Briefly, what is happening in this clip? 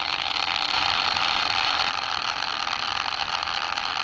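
Battery-powered Ivor the Engine toy locomotive running along its track, its small electric motor and gears whirring steadily.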